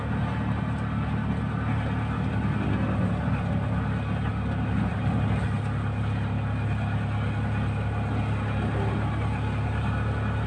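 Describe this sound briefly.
Engine of a small motor vehicle running at a steady cruise with a constant low drone, mixed with road and wind noise, heard from inside the cab while driving.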